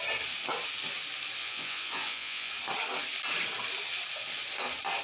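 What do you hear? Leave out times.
Vegetables sizzling in hot oil in an aluminium kadai while a perforated metal skimmer stirs them, scraping and clinking against the pan at irregular intervals.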